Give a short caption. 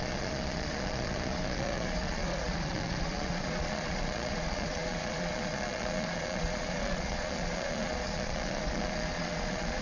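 Latrax Alias quadcopter's electric motors and propellers whirring steadily in flight, heard up close from the camera on board, a constant whine that wavers slightly in pitch as the throttle shifts.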